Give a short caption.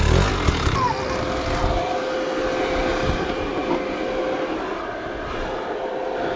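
Dirt bike ridden over a forest trail.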